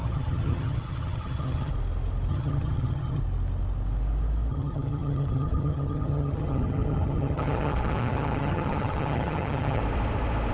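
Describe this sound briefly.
Car being driven, with a steady low engine rumble and tyre and road noise.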